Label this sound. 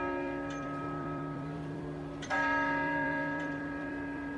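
bell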